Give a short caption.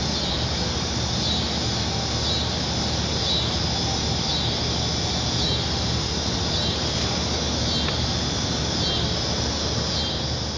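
Evening chorus of night-singing insects.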